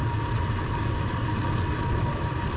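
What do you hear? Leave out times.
Wind rumbling on the microphone of a camera riding along on a bicycle, with road noise.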